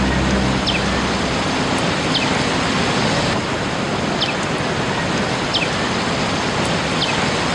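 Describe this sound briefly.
Outdoor ambience.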